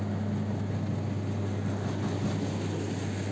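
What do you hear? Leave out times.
Mobile rubble crusher running with a steady low engine hum.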